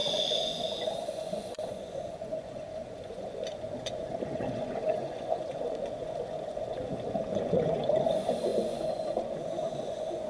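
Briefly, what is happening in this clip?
Scuba diver breathing through a regulator underwater.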